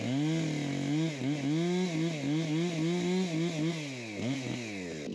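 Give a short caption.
Gas chainsaw running and cutting a green-wood beam.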